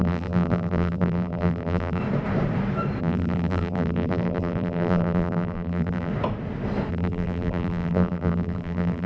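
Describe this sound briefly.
Kintetsu 9020 series electric train running, heard from inside the car.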